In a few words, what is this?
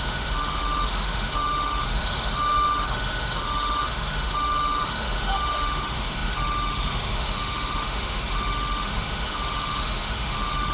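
backup alarm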